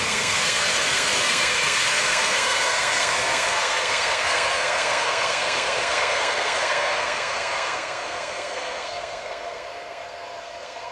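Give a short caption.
Boeing 767-300(ER) jet engines roaring during the landing rollout just after touchdown.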